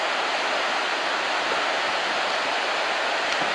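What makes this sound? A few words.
ocean waves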